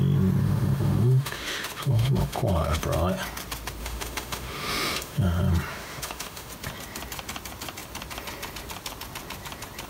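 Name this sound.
voice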